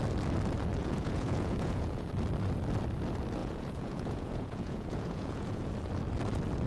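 Wind buffeting a microphone held out of the window of a moving passenger train, a loud steady rush, with the carriage's running noise mixed in.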